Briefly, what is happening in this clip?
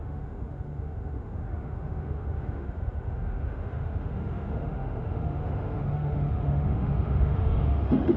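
Keikyū 2100-series electric train approaching and running into the station: a steady rumble of wheels on rail.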